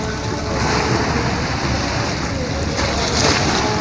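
Sea waves washing and breaking over shoreline rocks, a steady churning rush of foaming water, with a louder surge of spray about three and a half seconds in.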